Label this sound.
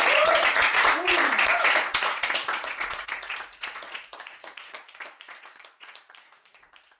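applause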